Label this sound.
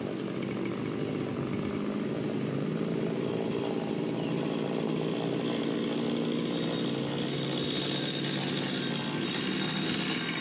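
small engine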